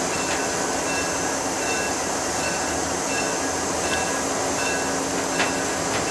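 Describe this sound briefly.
Locomotive running along yard track, heard from inside the cab.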